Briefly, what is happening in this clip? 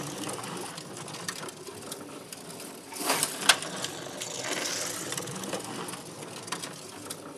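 HO-scale slot car running laps: its small electric motor whirs steadily.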